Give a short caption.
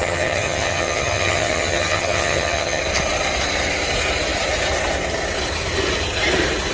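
Electric motors and geared drivetrains of 1/10 scale RC crawler trucks running along a dirt trail.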